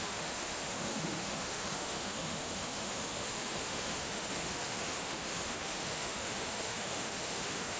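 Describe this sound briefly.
Brown floodwater rushing across a submerged road and pouring over its edge in a steady, unbroken wash of water noise.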